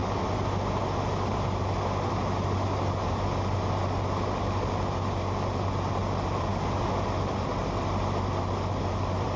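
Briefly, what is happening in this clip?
Cessna 152's four-cylinder Lycoming engine and two-blade propeller drone loudly and steadily inside the small cockpit.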